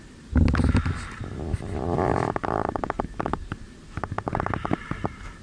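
Handling noise from a hand-held zoom eyepiece moved about close to the microphone. A heavy bump comes about half a second in, followed by rubbing with a quick run of small clicks, and more clicks near the end.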